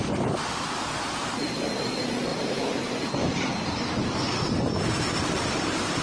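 Storm-force wind gusting with driving rain, a dense rushing noise that swells loudest about four and a half seconds in, with a faint thin high whistle at times.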